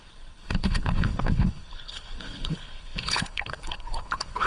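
River water splashing and sloshing as someone moves through it, loudest for about a second starting half a second in, with smaller sloshes and a single sharp knock after.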